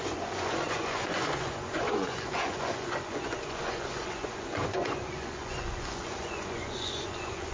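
A heavy cardboard box of baling wire being pushed and scraped into a square baler's wire compartment: rustling and scraping, then three quick sharp knocks about four and a half seconds in.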